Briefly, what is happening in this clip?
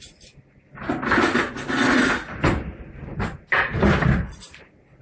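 Kitchen handling noise: a series of sharp knocks and clatters.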